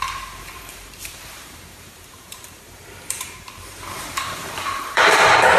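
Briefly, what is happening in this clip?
Small plastic clicks and ticks from handling and opening a Minox daylight developing tank.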